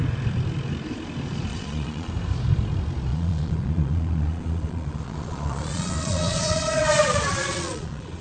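250-class FPV racing quadcopter passing close by: its motors and propellers whine loudly from about five and a half to seven and a half seconds in, the pitch rising and then dropping as it goes past. A steady low rumble lies under it throughout.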